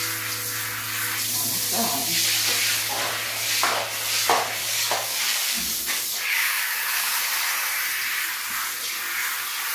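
Water spraying from a handheld shower head held against a wet cat's fur: a steady hiss of spray.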